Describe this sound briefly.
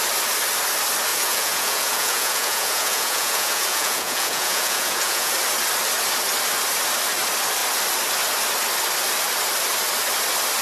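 Kubota ER470 four-row combine harvester running steadily while harvesting rice: a loud, even rushing noise with a faint steady hum underneath and no breaks.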